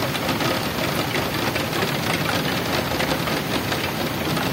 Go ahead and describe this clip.
Soundscapes > Other
Rain under the Window
Sound of rain recorded from below a closed roof window
window, rain, storm, weather, raining, indoors, shower, cozy